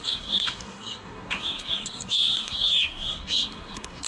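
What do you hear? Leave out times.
Finches chirping over and over in short high notes.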